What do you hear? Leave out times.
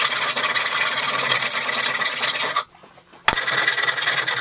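Hand files rasping steadily over the steel head of an old hammer, broken several times by brief pauses.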